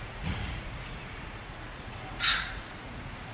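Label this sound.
animal call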